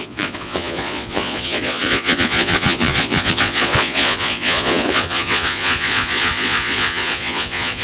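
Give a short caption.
Fast, steady back-and-forth scrubbing strokes on a shoe, as in brushing or abrading it clean during restoration.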